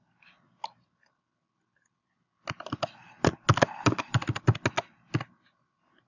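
Computer keyboard keys clicking as a password is typed: one click about a second in, then a quick run of about a dozen keystrokes lasting under three seconds, starting near the middle.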